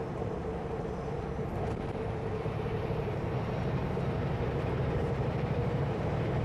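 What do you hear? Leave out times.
Kenworth W900L semi truck's diesel engine pulling steadily at road speed, a low drone with a faint high whine.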